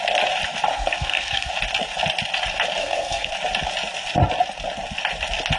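Underwater ambience heard beneath the sea: a steady watery hiss dense with small crackling clicks. One sharper knock stands out about four and a half seconds in.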